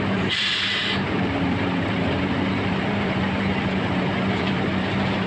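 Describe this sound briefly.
XCMG XE215C crawler excavator's diesel engine running steadily.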